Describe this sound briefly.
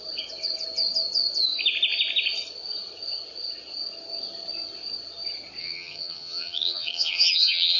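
Nature ambience: an insect trilling steadily at a high pitch.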